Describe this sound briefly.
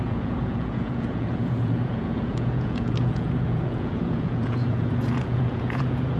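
An engine running steadily close by, a low even hum with no change in speed.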